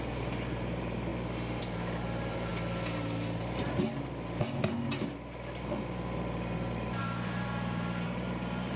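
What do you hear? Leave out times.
Kubota BX2370 compact tractor's three-cylinder diesel engine running steadily as the tractor drives and works its front loader over gravel fill, with a thin whine rising and falling above the engine.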